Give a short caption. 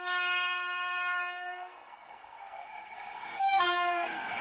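Indian Railways express train passing at speed behind an electric locomotive.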